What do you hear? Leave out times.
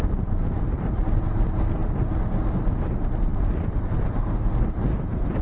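A vehicle driving at highway speed: steady engine and road noise with a constant low hum.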